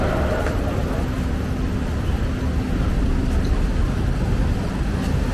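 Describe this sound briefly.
Street ambience on a narrow town street: a steady low rumble with an on-and-off hum, typical of vehicles passing or idling nearby.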